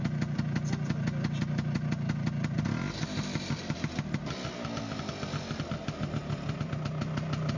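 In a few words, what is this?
scooter exhaust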